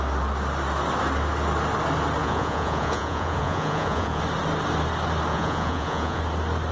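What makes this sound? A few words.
traffic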